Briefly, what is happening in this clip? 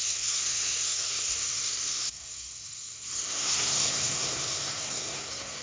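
Raw rice tipped into hot ghee and roasted moong dal in an aluminium pressure cooker, sizzling.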